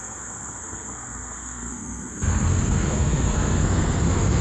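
Steady high-pitched drone of insects in the summer vegetation, with a low rumble that cuts in abruptly about halfway through and makes it louder.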